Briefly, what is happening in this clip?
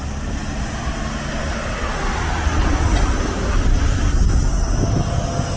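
A motor vehicle passing.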